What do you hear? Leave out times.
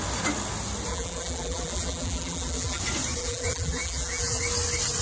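Chicken breasts sizzling on a hot kamado grill grate, with a few sharp clicks of metal tongs against the cast iron grate as the pieces are turned.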